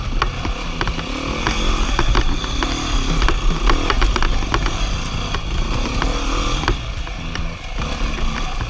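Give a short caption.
Beta four-stroke enduro dirt bike engine running with the revs rising and falling as the throttle opens and closes, with scattered knocks and clatter over rough trail.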